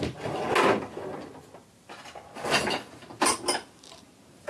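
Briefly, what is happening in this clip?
Someone rummaging for a wrench among tools: scattered clicks, knocks and clatter of metal being handled.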